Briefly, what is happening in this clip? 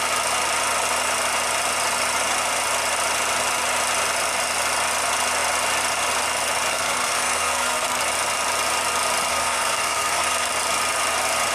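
A steady mechanical running noise, even hiss with a few fixed humming tones, unchanging throughout.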